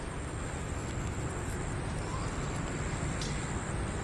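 Steady background rumble and hiss with a faint, thin, high-pitched whine held throughout and a few faint ticks.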